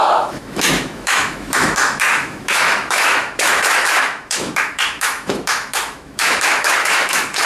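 A group clapping hands together in rhythm, about two to three claps a second, with a short break about five and a half seconds in. A brief burst of voices at the very start.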